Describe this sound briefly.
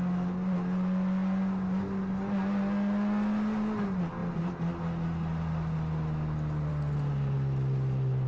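Peugeot 106 Rallye Group A rally car's engine running hard at high revs, heard from inside the cabin. The pitch dips and climbs back several times as the car is driven through the stage.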